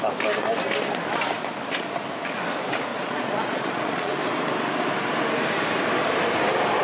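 Outdoor ambience with faint background voices and scattered light clicks, then an even rushing noise that grows steadily louder toward the end.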